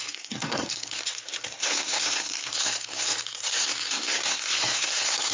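Plastic packaging crinkling and rustling in irregular crackles as hands handle it and cut it open with scissors.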